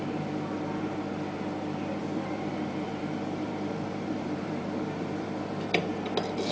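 A steady mechanical hum. Near the end, a kitten paws at a sink's metal pop-up drain plug, making a few sharp clicks and then a burst of metallic clinks and rattles against the basin.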